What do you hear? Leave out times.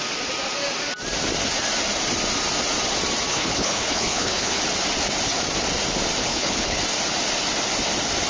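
Mountain waterfall cascading over boulders.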